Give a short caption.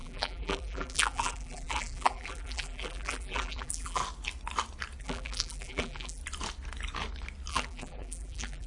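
Close-miked chewing of crisp croquant choux pastry: a steady run of small crunches from the crumbly crust.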